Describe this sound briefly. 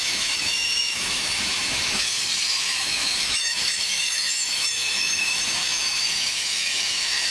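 Freight train of open-top and tank cars rolling past, steel wheels running on the rails.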